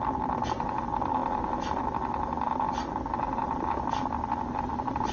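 Small motorized display turntable running with a steady hum, with a faint tick a little more than once a second.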